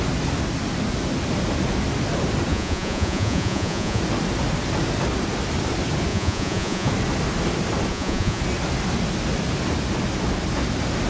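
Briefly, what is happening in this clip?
Steady, even roar of water pouring over the Iowa River dam, strongest in the low range, with no rhythm or breaks.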